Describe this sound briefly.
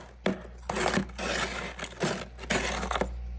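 A metal spoon chipping and scraping hard frost in a small freezer.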